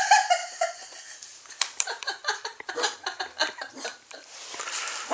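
A woman laughing hard: a high, wavering squeal of laughter at first, then a long run of short breathy laughs.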